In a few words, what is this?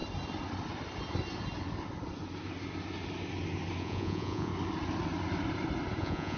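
combine harvester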